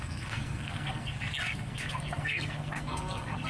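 Native chickens clucking: several short calls, coming closer together towards the end.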